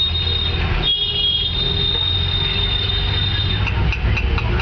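Street traffic with a steady engine rumble, and a thin high steady tone that stops about three and a half seconds in, followed by a few light clicks.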